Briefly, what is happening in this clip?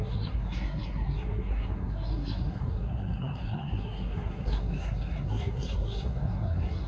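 Birds calling.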